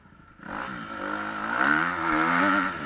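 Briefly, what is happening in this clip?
Dirt bike engine heard from the rider's helmet camera while riding, revving up hard and easing off over and over as it accelerates.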